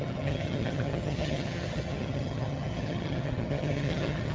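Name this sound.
freight train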